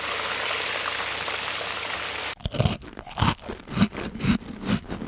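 A steady hiss for nearly three seconds. It then stops and gives way to a run of irregular crunching and chewing: someone eating crunchy food close to the microphone.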